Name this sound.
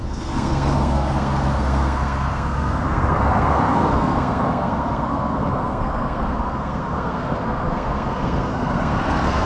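car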